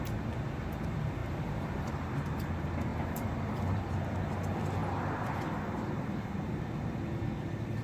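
Steady road traffic and engine noise, swelling around the middle as a vehicle passes.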